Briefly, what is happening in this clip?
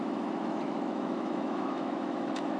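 5-inch gauge miniature railway locomotives running on the track: a steady mechanical running sound.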